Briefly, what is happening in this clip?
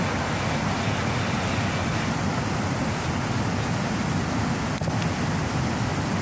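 Fast-flowing stream rushing over rocks, a steady even wash of water noise.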